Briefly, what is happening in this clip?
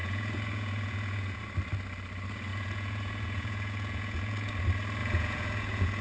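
ATV (quad bike) engine running as it is ridden slowly across a field.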